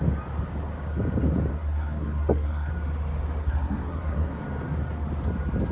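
Heavy diesel engines of Caterpillar earth-moving machines, a wheel loader and a 330C excavator, running with a steady low drone.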